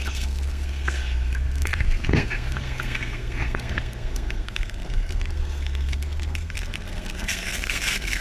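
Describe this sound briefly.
Tyres of a Mitsubishi Lancer Evolution X churning through snow, with snow spraying and crackling against the outside-mounted camera, over a steady low rumble.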